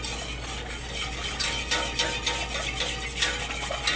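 Wire whisk rapidly clicking and scraping against a stainless steel saucepan as heavy cream is whisked into a cooked butter-and-flour roux, the start of a cream sauce.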